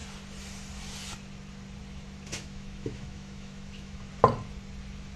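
A cloth rubbing over a wooden tabletop, then a couple of light clicks and one sharp knock about four seconds in as a cast iron skillet is set down on the wood. A steady low hum sits underneath.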